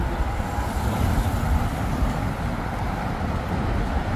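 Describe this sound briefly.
Road traffic on a city street: a steady mix of engine and tyre noise from passing cars.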